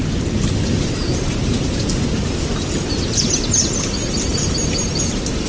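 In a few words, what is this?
rain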